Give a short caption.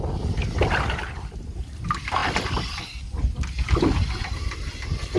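Light water splashing and trickling, irregular and uneven, over a low rumble of wind on the microphone.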